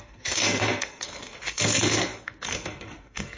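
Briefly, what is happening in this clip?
A USB-C hub and its cables being handled: plugs clicking into and out of its ports, plastic and metal tapping and rubbing in quick irregular clicks.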